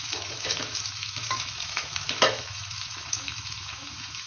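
Tadka sizzling in hot oil in a small pan: cashews, urad dal, cumin and freshly added dry red chillies frying with a steady crackling hiss. A spoon stirring clicks against the pan, with one louder clack about two and a half seconds in.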